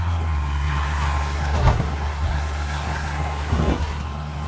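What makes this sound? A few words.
car engine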